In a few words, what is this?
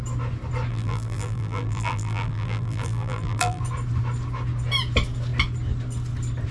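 dog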